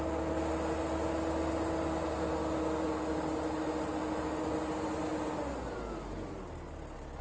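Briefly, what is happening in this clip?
LPG-fuelled engine of a 1992 Kalmar GC4,5-500 forklift running.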